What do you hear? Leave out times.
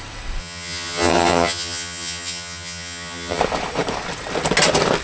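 Jeep engine running low and steady in a rock crawl, with four short surges of power as the vehicle tries to climb out of a tight rock crevice, tyres pressing and scrubbing on the rock. The Jeep is stuck and needs to be pulled out.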